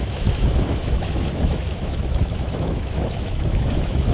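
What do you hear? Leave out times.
Rush and splash of water along the hull of a heeled Columbia 30 sailboat under sail, mixed with wind buffeting the microphone, surging unevenly.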